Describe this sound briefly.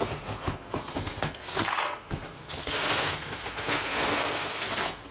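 Large cardboard shipping box being handled and opened by hand.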